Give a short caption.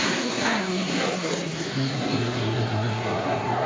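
Turbocharged diesel engine of a Prostock pulling tractor running flat out under load on a full pull.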